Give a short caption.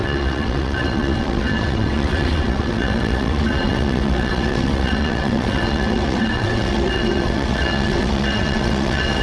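Approaching CSX freight train led by a GE ES44AH diesel-electric locomotive.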